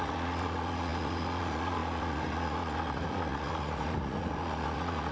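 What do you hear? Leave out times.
Single-cylinder 450 ATV engine running steadily under way, with wind on the microphone.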